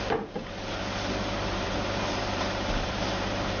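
Steady hiss with a low hum underneath, and one light knock about a third of a second in.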